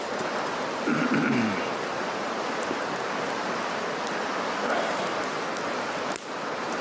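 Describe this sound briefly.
Wood campfire crackling, with several sharp pops from the burning logs. Hot water is poured from an enamel pot into an enamel mug early on.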